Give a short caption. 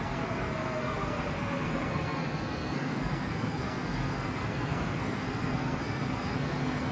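Seoul Subway Line 4 electric train braking to a stop at the platform.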